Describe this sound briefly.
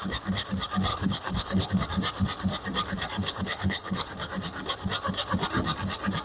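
A bare hacksaw blade, held in the hand without a frame, sawing back and forth through a metal piece clamped in a bench vise, in quick, even strokes.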